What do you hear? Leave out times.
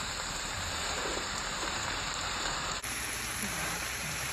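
Sliced vegetables (okra, eggplant, long beans and bell pepper) frying in oil in a large skillet: a steady sizzling hiss, with a few light clicks of a spoon stirring.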